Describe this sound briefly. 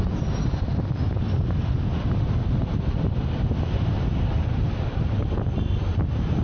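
Steady road traffic noise heard from a moving vehicle: a dense low rumble of engines and tyres, with trucks and cars in the neighbouring lanes.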